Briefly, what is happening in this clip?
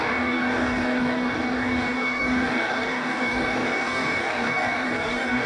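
Boeing 777-300ER's two GE90 turbofan engines running at taxi power: a steady jet rush with a high whine.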